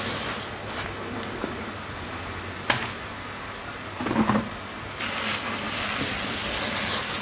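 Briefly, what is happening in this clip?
Water spraying from a hose onto an alloy wheel and tyre, rinsing off the baking soda and lemon juice cleaner.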